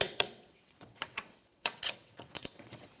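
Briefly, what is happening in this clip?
Ratcheting torque wrench on a wheel's lug nuts as they are tightened to 85 ft-lb.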